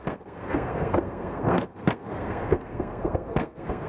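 Fireworks salute: aerial shells bursting overhead in a rapid, irregular series of sharp bangs, about two a second.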